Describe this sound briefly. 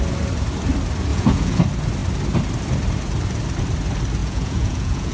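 Passenger train running along the track, heard from inside a carriage.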